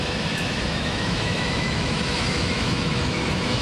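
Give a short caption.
Jet engines of a taxiing Boeing 757 airliner, a steady whine over a low rumble.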